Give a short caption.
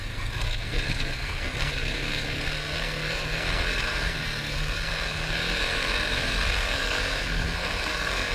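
Husqvarna 701 Enduro's single-cylinder four-stroke engine heard from onboard while riding a dirt track, with wind rushing over the microphone.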